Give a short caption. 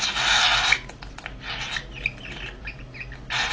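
A baby cockatiel making harsh, raspy food-begging calls while being hand-fed formula, in three long bouts.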